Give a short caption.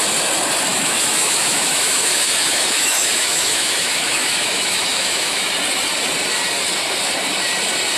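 Freight train passing close by: boxcars and empty flatcars roll steadily over the rails, a loud, even noise of wheels on track.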